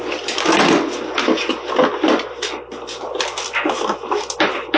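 Handling noise of a receiver unit being shifted on hook-and-loop (Velcro) strips inside a hard plastic case: a short rasp of Velcro peeling about a second in, then light clicks, knocks and rubbing.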